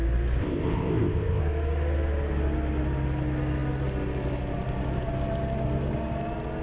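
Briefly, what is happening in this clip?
Weidemann T6025 CC70 telehandler's diesel engine running, its pitch stepping up and down several times as the revs rise and fall.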